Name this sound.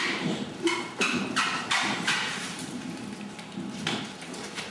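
knocking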